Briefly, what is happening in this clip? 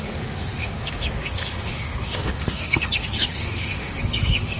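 Backyard chickens clucking and chirping in short, scattered calls.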